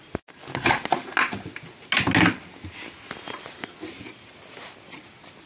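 Steel utensils and tins being rummaged through on a shelf, clinking and knocking. It comes in two short clattering bursts, about one second and two seconds in, then a few light taps.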